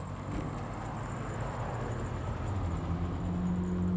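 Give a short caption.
Classic car engines at low speed.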